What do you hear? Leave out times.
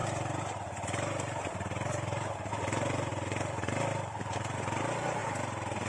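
Yamaha XG250 Tricker trail bike's single-cylinder engine running and revving as it picks its way over rocks and roots, with a few sharp knocks.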